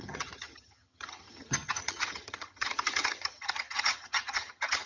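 Rapid, irregular light tapping clicks, some louder than others, starting about a second in after a brief hush.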